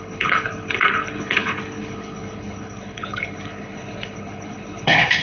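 Thick ground coconut chutney dripping from a mixer-grinder jar into a steel pot of chutney: a few short wet plops about half a second apart, then fainter drips. Near the end comes a louder, brief clatter.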